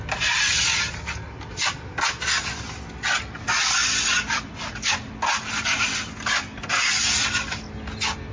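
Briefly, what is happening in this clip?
Metal putty knife scraping over a cement-plastered wall in repeated strokes, spreading white putty.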